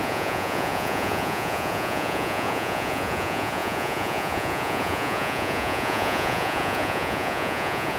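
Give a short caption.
Ocean surf breaking and washing up the beach: a steady, even rush of waves.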